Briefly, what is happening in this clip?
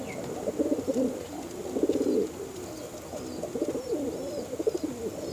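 Domestic pigeons cooing: low, wavering coos in a run of phrases with short pauses between them.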